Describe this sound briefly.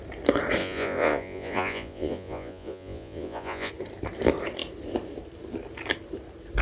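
Close-miked eating of chicken curry with puri: steady chewing and biting, full of frequent sharp wet mouth clicks and small crunches. A faint steady hum runs underneath.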